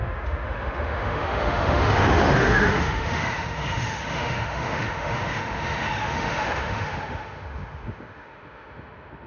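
Amtrak passenger train, an electric locomotive hauling stainless-steel coaches, passing at speed: a rush of wheels on rail that builds to its loudest about two and a half seconds in. A steady run of clicking from the wheels over the rails follows, and the sound fades away after about seven seconds.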